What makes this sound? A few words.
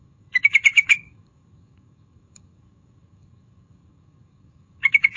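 bulbul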